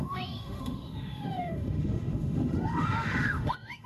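Small roller coaster car rumbling along its steel track, with a rider letting out a long, falling scream about a second in and a run of short shrieks near the end. The rumble of the ride drops off sharply just before the end.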